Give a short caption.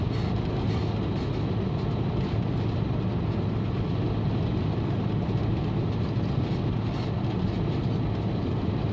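Steady road and engine noise heard from inside a vehicle cruising at highway speed: a low rumble of tyres and drivetrain with a continuous hiss of air.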